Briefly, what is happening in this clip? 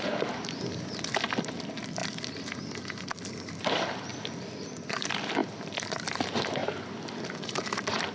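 Hands squeezing and kneading a thick paste of white dirt and water in a metal basin, with irregular wet clicks and crackles as the paste is pressed and pulled apart.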